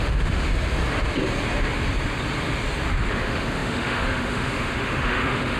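Wind buffeting the microphone: a steady, uneven low rumble of outdoor noise with no distinct machine tone.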